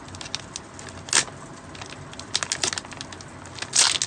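Foil trading-card pack wrapper handled and torn by hand: mostly quiet, with one sharp crackle about one and a half seconds in, a few faint crinkles, and a louder crinkling burst near the end.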